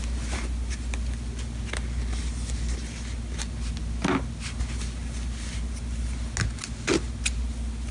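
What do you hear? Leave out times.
Light handling of a bath mat and plastic shower-curtain hooks.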